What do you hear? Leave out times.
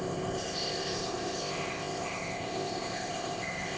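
Thickness planer and its dust collector running with a steady motor hum.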